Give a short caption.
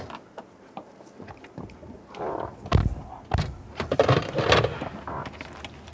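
Inside a car: a few light clicks.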